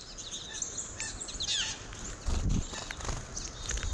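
Wild birds chirping, with a quick series of falling whistled notes about one and a half seconds in. A low rumbling thump about two and a half seconds in is the loudest sound.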